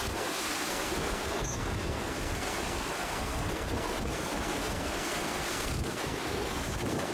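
Seawater rushing and splashing along the hull of a Leopard 48 sailing catamaran as it sails fast through rough seas, with strong wind buffeting the microphone. The noise is loud and steady throughout.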